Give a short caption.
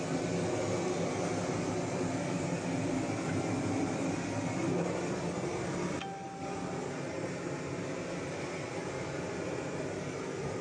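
Handheld gas blowtorch burning steadily as it singes the hair off a dog carcass.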